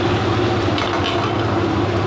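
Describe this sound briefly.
Stir fry sizzling steadily in a wok on the hob over a continuous low hum, with occasional light clicks of metal tongs against the wok and plate as food is lifted out.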